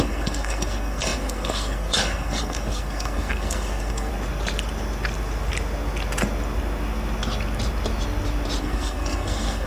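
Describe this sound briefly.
Eating sounds of people eating rice and curry with their fingers from steel plates: chewing.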